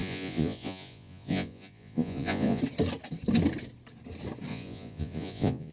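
Hands opening a HeroClix figure pack: rustling and scraping of cardboard and plastic packaging, broken by several sharp clicks and knocks.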